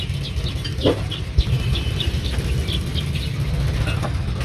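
Small birds chirping repeatedly over a low, steady background rumble, with a short knock about a second in and a low thump shortly after.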